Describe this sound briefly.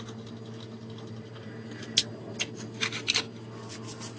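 Scattered light metal clinks and scrapes of steel lathe parts (cross slide, chip cover, compound rest base) being handled and set in place, over a steady low hum.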